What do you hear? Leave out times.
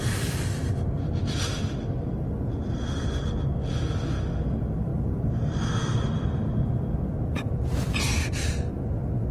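A young man breathing heavily and raggedly.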